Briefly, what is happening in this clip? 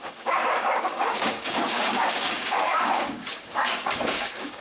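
Dog barking and whimpering over and over, with sharp knocks among the barks.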